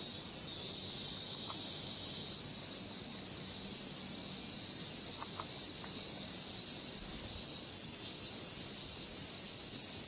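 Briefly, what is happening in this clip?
A steady, high-pitched chorus of summer cicadas.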